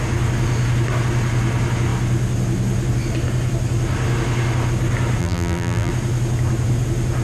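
Steady mechanical hum of household machines running together: a washer, a dryer and a 3D printer. A constant low hum lies under an even whirring noise.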